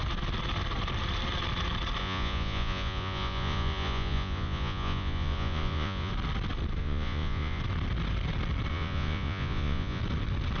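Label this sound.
race car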